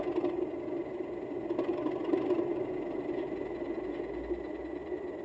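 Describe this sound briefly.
Recorded locomotive engine sound from a DCC sound decoder, running steadily through a small O gauge model-railway speaker, with a thin steady high whine throughout.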